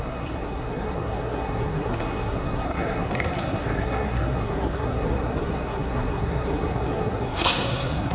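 A stirred cocktail being poured from a glass mixing glass of ice through a bar strainer into a martini glass, the liquid trickling with faint ice clinks. Two sharper glass clinks come near the end, the second one ringing briefly.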